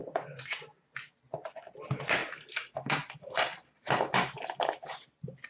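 Small cardboard card box handled and opened by hand: an irregular run of rustles, scrapes and crinkles, busier and louder in the second half.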